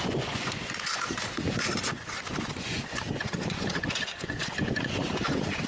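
Handling noise: rustling with scattered light clicks and knocks as a battery pack is slid into the battery bay of a foam RC plane's fuselage.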